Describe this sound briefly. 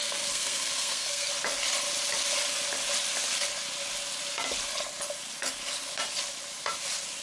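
Knife chopping onion on a wooden chopping board in quick, irregular strikes.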